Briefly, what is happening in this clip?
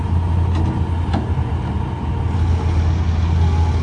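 Diesel engine of an International HV607 roll-off truck running while its Galfab hydraulic hoist raises the roll-off frame.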